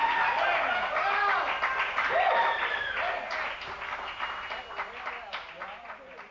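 Several voices overlapping, with scattered hand claps, fading out near the end.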